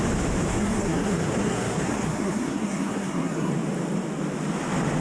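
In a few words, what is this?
ocean surf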